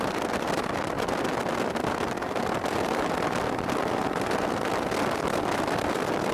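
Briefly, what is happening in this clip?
Snowmobile running along a packed snow trail, engine and track noise mixed with wind on the microphone.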